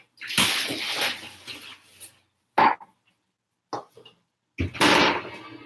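Refrigerator being loaded: a couple of seconds of rustling and handling noise, a sharp click, then the door shut with a loud knock about four and a half seconds in, followed by a short ringing.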